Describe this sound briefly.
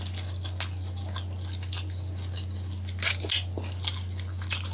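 Close-miked eating sounds: chewing and biting on salmon and Brussels sprouts, broken by scattered sharp clicks and short bursts, over a steady low hum.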